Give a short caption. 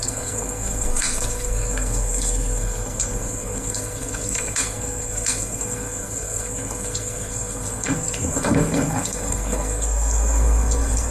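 Fish being cut into steaks and fillets with a knife.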